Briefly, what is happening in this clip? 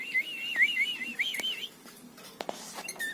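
Rainbow lorikeets calling: several short, shrill screeches mixed with runs of fast, warbling trilled chirps.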